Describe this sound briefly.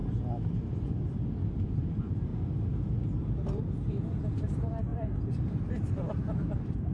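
Steady cabin noise inside an Airbus A320-family airliner on its landing approach: a constant low rumble of engines and airflow, with faint passenger voices beneath it.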